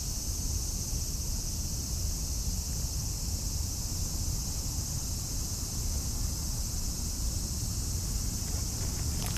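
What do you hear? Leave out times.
Insects droning in a steady high-pitched chorus, over a low rumble, with a few faint clicks.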